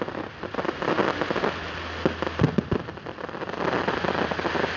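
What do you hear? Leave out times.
Aerial fireworks display.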